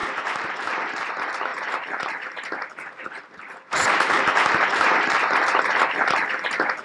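Audience applauding, a dense patter of many hands clapping that grows louder about three and a half seconds in after a brief dip.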